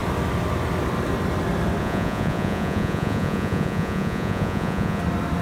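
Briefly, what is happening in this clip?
Steady drone of a Rans Coyote light aircraft's engine and propeller in cruise, heard from inside the cockpit, with a few steady tones over a noisy rush.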